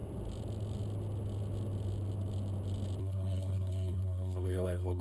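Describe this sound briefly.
In-cabin sound of the Peugeot RCZ R's 1.6-litre turbocharged four-cylinder engine under way: a steady low drone.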